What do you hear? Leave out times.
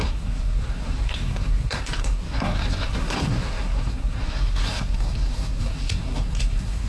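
Paper craft pieces handled on a cutting mat.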